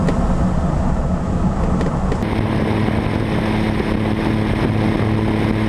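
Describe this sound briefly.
Steady aircraft noise during an aerotow that switches abruptly several times. One sound is the tow plane's engine and propeller drone, with a steady low tone.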